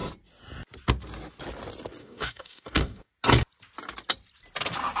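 Keys jangling, with several sharp metal clicks and knocks at the lock of an aluminium chequer-plate pickup canopy door. Near the end, steady vehicle running noise takes over.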